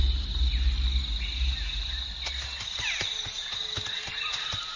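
A steady high-pitched insect trill, like a cricket. A low rumble fades out over the first two seconds, and scattered sharp clicks come in the second half.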